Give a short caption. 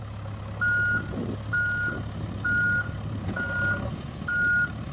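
Engine sound of a backhoe loader running steadily.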